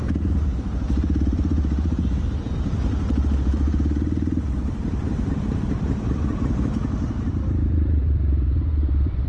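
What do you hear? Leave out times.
Motorcycle engine running while riding through city traffic, heard from on the bike, with a loud, steady low rumble of engine and road noise.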